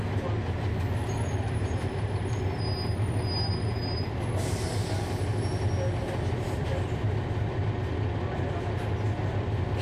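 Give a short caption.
Cummins ISL9 inline-six diesel of a 2011 NABI 40-SFW transit bus running steadily, heard from inside the passenger cabin with a deep steady hum.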